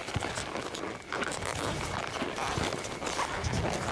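A cutting horse's hooves scuffing and stepping through soft, deep arena dirt, with irregular rustling of the rider's clothing and tack as the horse moves.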